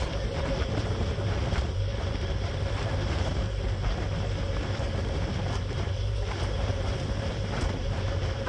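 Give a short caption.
A ferry's engines running underway, a steady low rumble with a steady hum above it. Wind buffets the microphone in irregular gusts throughout.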